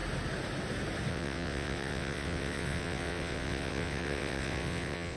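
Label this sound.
ambient noise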